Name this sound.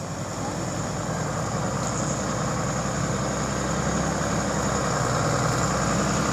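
diesel engine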